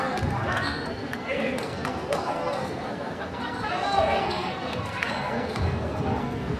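A basketball bouncing a few times on a hardwood gym floor, the sharp bounces echoing in the large gym, with voices talking throughout.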